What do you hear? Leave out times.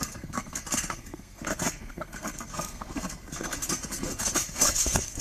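Thumps and rustling from kids bouncing and tumbling on a trampoline, picked up by a phone resting on it, over a steady low rumble.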